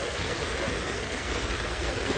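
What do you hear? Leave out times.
Shallow river running over rocks through a small riffle, a steady babbling and splashing of water.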